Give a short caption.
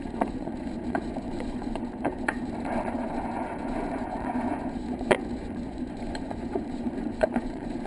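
Tyres rolling steadily along a sandy and paved path, a continuous rumble with irregular rattling clicks and knocks from the vehicle carrying the camera.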